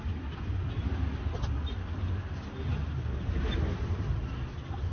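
Steady low rumble of street traffic, with a few faint light ticks and rustles over it.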